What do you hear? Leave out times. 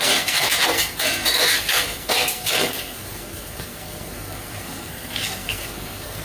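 A spatula scraping and clattering clams in their shells around a wok while stir-frying them. A few scattered clinks come first.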